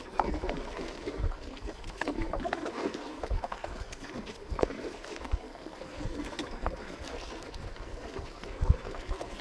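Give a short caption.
Inflatable kayak being paddled with a double-bladed paddle: repeated, irregular paddle strokes splashing in the water with low bumps against the hull.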